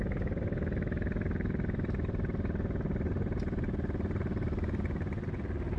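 Motorcycle engine running steadily under way, its pitch holding level.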